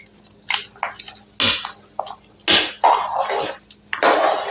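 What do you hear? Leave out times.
Metal spoon stirring thick chicken curry gravy in a pan, in repeated irregular scraping strokes against the pan.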